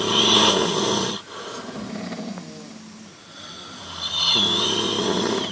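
A man snoring loudly in his sleep: two long snores about four seconds apart, with a quieter breath in between.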